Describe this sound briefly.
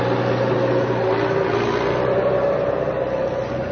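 Engines running across several shots.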